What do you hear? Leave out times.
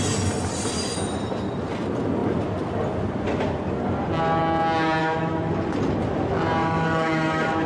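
Passenger train cars rolling past, their wheels squealing on the rails in high-pitched bursts and clicking over the rail joints.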